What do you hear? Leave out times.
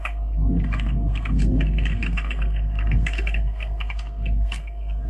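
Typing on a computer keyboard: irregular runs of keystroke clicks, with a steady low hum underneath.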